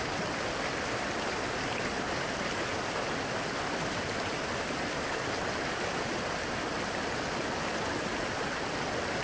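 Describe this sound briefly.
Steady, unbroken rush of running water.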